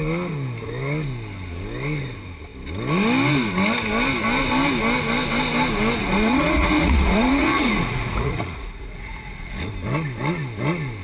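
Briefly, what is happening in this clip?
Yamaha Apex Mountain snowmobile's four-stroke, four-cylinder engine revving up and down with the throttle as it rides through snow.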